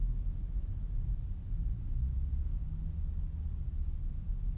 Hamm Westen, Germany - Morning Rush Hour...
… listening to the hum of the morning rush hour on the “Wilhelmstrasse” from inside the attic… I can hear people pulling up the blinds downstairs… I open the window…
…im dreieckigen Holzraum des Trockenbodens höre ich dem Brummen der “morning rush hour” auf der Wilhelmstrasse zu… irgendwo unter mir ziehen die Leute ihre Jalousien hoch… ich öffne eine der Dachluken…